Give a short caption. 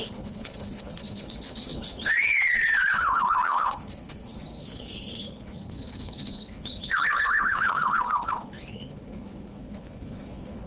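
African grey parrot whistling a string of phrases with pauses between: quick swooping whistles that rise and fall, and two longer warbling whistles that slide steadily downward in pitch. The whistles are its own inventions after hearing birds outside.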